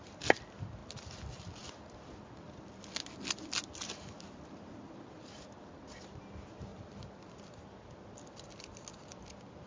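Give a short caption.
Knife cutting and peeling an onion on a wooden cutting board: crisp crunching and papery tearing in irregular bursts, with a few sharp knocks of the blade on the board.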